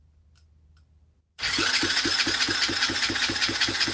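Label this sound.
engine starter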